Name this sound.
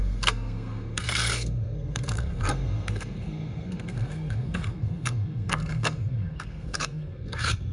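trowel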